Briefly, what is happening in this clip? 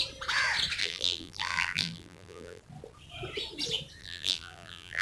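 House sparrows chirping over and over, with lower, shorter calls repeating underneath.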